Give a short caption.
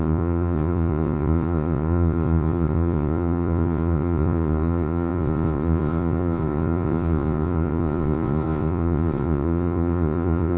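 Steady hum inside a stopped electric commuter train car, with several held tones and no change in pitch or level.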